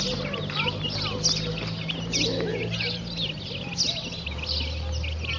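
A group of chicks peeping without pause, many short high chirps overlapping one another, over a faint steady low hum.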